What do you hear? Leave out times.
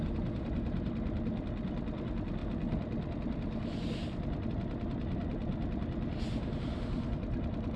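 A steady low motor hum and rumble that grows a little louder in the later part, with a few brief scrapes or clicks.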